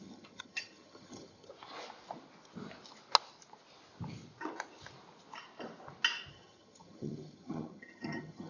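Rustling, shuffling and scattered knocks and clicks of people moving about at a wooden lectern and handling a microphone, with one sharp click about three seconds in.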